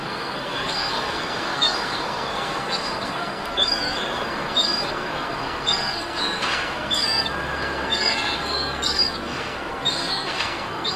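Gulls calling: a high, thin call repeated about once a second, typical of young gulls begging, over a steady background hiss. Three short, louder calls come close together near the end.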